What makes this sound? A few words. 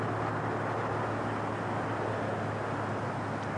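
jet engine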